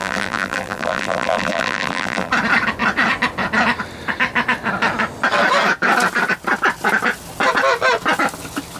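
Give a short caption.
A flock of Khaki Campbell ducks quacking in rapid, overlapping calls, with a Toulouse goose honking among them, clamouring for food.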